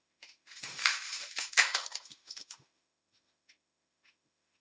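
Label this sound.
card pack wrapper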